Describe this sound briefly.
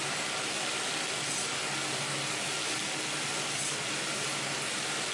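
Homemade belt sander driven by a sewing-machine motor, running steadily: a motor hum under a loud hiss from the moving abrasive belt.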